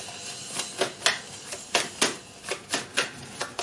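A deck of divination cards being shuffled by hand: a quick run of short, crisp card slaps, about two to three a second.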